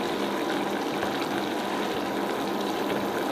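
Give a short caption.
Water at a rolling boil in a small stainless steel saucepan, a steady bubbling hiss, with a few light clicks along the way.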